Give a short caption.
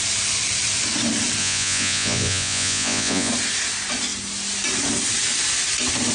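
Shredded cabbage dropped into hot oil in a metal kadai of frying capsicum and onion, setting off a steady sizzle that jumps up as it goes in. Short clicks and scrapes of a utensil against the pan follow as the vegetables are stirred.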